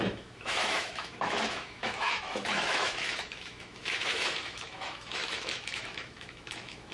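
Crinkling and rustling of a plastic candy bag as it is taken out of a cardboard box and handled, with a sharp knock near the start.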